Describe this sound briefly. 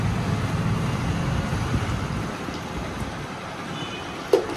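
Road traffic.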